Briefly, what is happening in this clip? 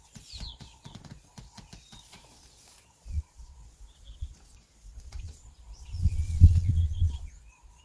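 Birds chirping and calling in the bush.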